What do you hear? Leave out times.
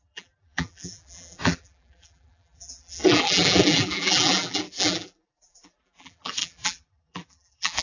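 Scattered small clicks and taps of a metal tool and fingers on a laptop's ribbon-cable connector latches as the keyboard cables are disconnected.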